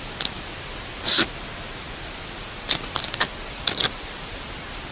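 Eating sounds picked up by a close microphone: a few short wet clicks and smacks from the fingers working rice and fish and from the mouth, the loudest about a second in, over a steady background hiss.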